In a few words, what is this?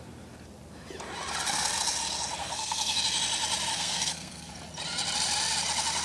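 RC car motor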